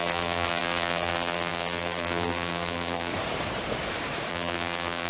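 Ocean surf breaking and washing up the beach: a steady, loud rush of waves.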